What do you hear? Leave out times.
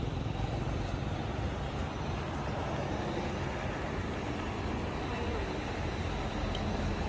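Road traffic going by.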